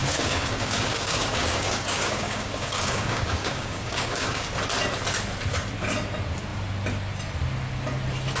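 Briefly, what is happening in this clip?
Crinkly plastic bag of Harvest Snaps green pea crisps rustling and crackling as it is handled and crisps are taken out, in short irregular crackles over a steady low hum.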